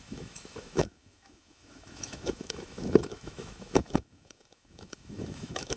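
Crampons crunching and scraping into snow with an ice axe being planted, as a climber steps up a snowy ridge, in three bursts with short pauses between them.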